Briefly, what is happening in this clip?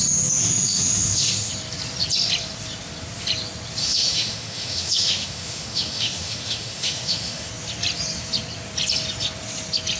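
Night insect chorus.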